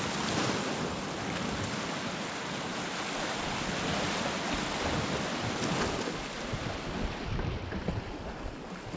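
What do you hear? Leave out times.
Sea surf washing and breaking over a rocky shoreline: a steady rushing that swells and ebbs.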